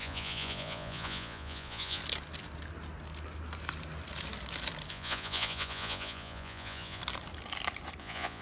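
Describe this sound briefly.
Hands breaking up a whole trout cooked under salt on a foil-lined tray: crinkling of the aluminium foil, with tearing and squishing of the cooked flesh and skin.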